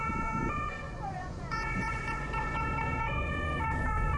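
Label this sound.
siren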